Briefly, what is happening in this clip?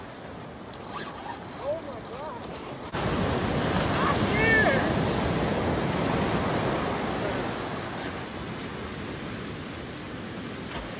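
Surf breaking and washing up the beach, with wind on the microphone.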